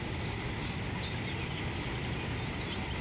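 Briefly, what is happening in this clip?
Outdoor wildlife ambience: a steady low background noise with scattered bird chirps and calls.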